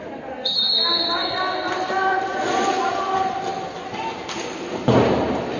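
A short referee's whistle blast about half a second in, followed by voices calling out across an echoing sports hall, and a loud sharp knock near the end, typical of a roller hockey stick striking the ball.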